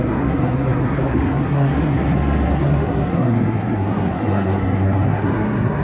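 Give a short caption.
City road traffic.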